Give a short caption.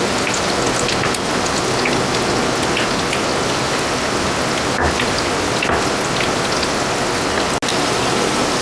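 Hot oil sizzling steadily as batter-coated green chillies (mirchi bajji) deep-fry in a small pan, with scattered crackles and a few sharper pops.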